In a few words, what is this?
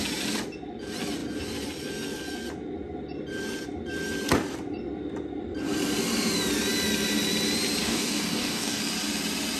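hydraulic pump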